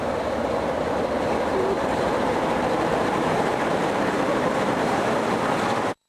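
Class 47 diesel-electric locomotive's Sulzer twelve-cylinder engine running with a loud, steady sound beside the platform. It cuts off abruptly near the end.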